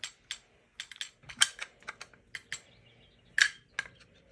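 Sharp metal clicks and taps at irregular spacing, about a dozen, as a long coil spring and metal stock parts of a G3-pattern rifle are handled and fitted together by hand; the loudest comes about three and a half seconds in.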